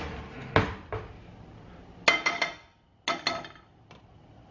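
Metal spoon clinking against a frying pan while butter is scooped from a tub into it: a couple of sharp clicks, then two quick clusters of ringing clinks about two seconds in and again a second later.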